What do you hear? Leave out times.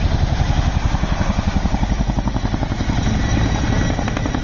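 Boeing CH-47 Chinook tandem-rotor helicopter flying past, loud. Its two rotors give a steady, rapid beat of blade slap over the engine noise.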